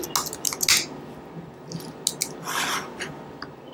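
Computer keyboard keys clicking in a short quick run, then two softer clicks and a brief soft rustle about two seconds in.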